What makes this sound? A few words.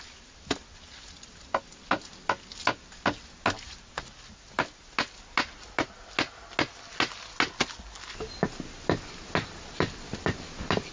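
wood chopping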